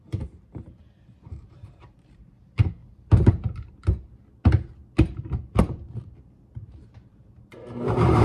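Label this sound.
blender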